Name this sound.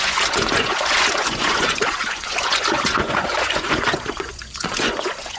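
water splashing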